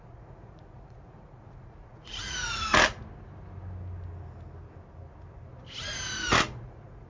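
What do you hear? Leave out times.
Klein BAT20-CD brushless cordless impact driver driving deck screws into a wooden board.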